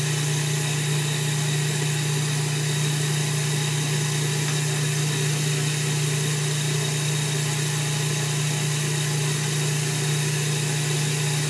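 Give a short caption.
Food processor with a metal blade running continuously, a steady motor hum that holds one speed, as it works chicken flour, fat and water into a dough until the dough forms a ball.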